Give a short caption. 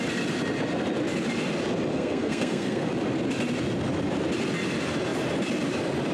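Norfolk Southern double-stack intermodal freight cars rolling past close by.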